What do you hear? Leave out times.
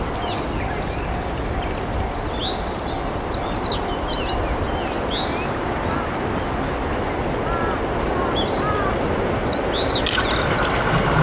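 Small birds chirping and calling repeatedly over steady outdoor background noise.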